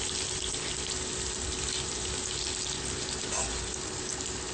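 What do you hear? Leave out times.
Sliced bitter gourd and new potatoes sizzling in oil in a non-stick wok while being stirred with a wooden spatula.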